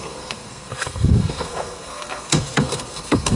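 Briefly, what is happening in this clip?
Plastic dashboard trim and its retaining clips on a 2016 Ford Fusion being pried loose.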